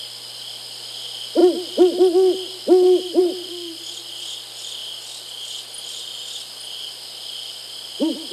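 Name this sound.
owl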